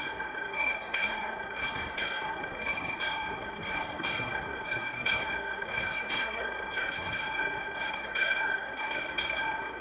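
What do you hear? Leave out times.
Classic mechanical warning bell of a Czech level crossing ringing with the flashing VÚD lights, struck in a steady repeating rhythm with its ring carrying between strokes: the crossing is closed for an approaching train.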